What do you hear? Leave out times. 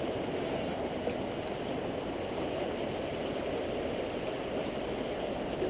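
Shallow mountain river running over stones in riffles: a steady rush of flowing water, with now and then a faint tick.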